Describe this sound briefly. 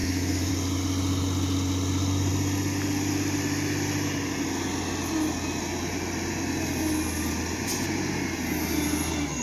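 Wheel loader's diesel engine running as it works moving fill dirt.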